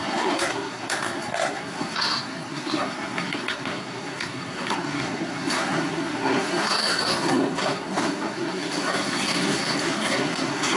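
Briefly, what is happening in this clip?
Shells of abalone, clams, scallops, whelks and crabs clicking and clinking against each other and against a stainless steel pot as the seafood is handled, a quick irregular run of knocks.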